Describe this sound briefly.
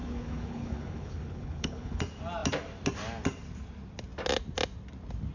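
Hammer tapping on a car air-conditioning compressor's clutch hub held in a vise, a string of irregular sharp metallic knocks.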